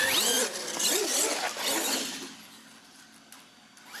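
Radio-controlled monster truck's motor and drivetrain whining, the pitch sweeping up as it accelerates at the start, then dropping away after about two and a half seconds.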